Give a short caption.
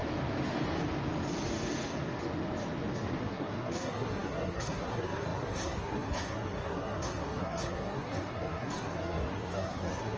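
Electric train running through a station, a steady rumble with a faint whine, and a run of sharp, irregular high ticks through the first two-thirds.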